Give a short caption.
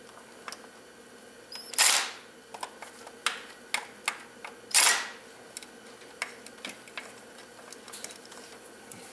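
Hand ratchet with a swivel socket working bolts loose.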